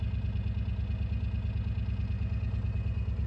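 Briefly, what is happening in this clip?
Ford 7.3 L PowerStroke V8 turbodiesel, fitted with 205/80 hybrid injectors, idling steadily while still cold after a −13 °C start.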